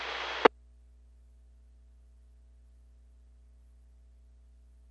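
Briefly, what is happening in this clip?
FM radio receiver hiss from a 2-metre repeater's squelch tail, with a faint steady high tone in it, after the transmitting station unkeys.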